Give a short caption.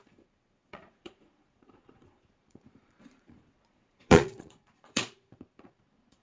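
Punch-down tool snapping as it seats and trims Cat6 wires into the insulation-displacement terminals of an RJ45 keystone jack.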